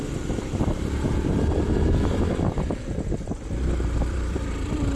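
Motorcycle engine running at low speed over loose rocks and gravel, with many short knocks and rattles from the tyres and bike. A bit over halfway through the engine's low note grows stronger and steadier as the bike rides on.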